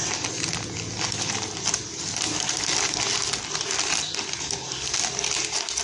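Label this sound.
plastic bag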